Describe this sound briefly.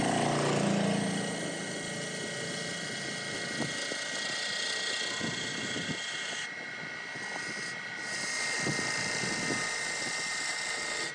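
Wood lathe starting up.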